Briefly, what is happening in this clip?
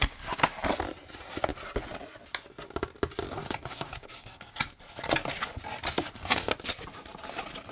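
Cardboard diorama wall panels being handled, folded and slotted together by hand: an irregular run of scrapes, taps and rustles.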